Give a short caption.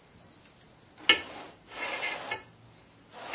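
Spatula spreading thick cake batter in a round metal cake pan.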